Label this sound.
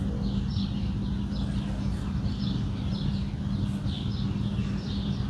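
bird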